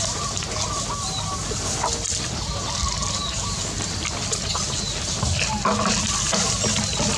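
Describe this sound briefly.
Dry leaf litter and twigs crackling and rustling as long-tailed macaques move about on the forest floor.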